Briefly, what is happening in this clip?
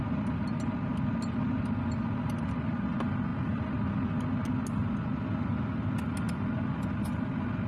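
Laminar air flow cabinet's blower fan running with a steady drone, over faint light clinks of steel forceps and glass petri dishes being handled on the steel work surface.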